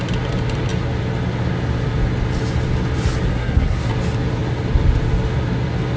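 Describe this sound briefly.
Steady low machine hum in a small room, with scattered light clicks and taps of a paintbrush in a metal watercolour tin and on paper.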